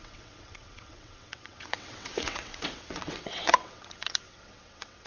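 Light rustling and scattered soft clicks, thickening into a cluster of rustles in the middle with one sharp click near the end of it.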